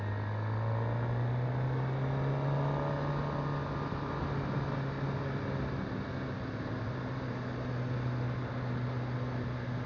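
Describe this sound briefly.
Motorcycle engine under way.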